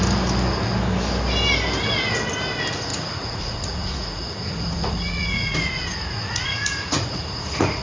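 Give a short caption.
A cat meowing repeatedly, each meow a drawn-out call that falls in pitch, over a steady high insect trill.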